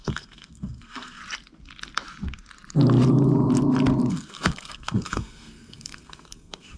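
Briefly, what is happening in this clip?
A metal fork scraping and clicking against a plastic cup while stirring macaroni and cheese, in a run of short irregular scrapes.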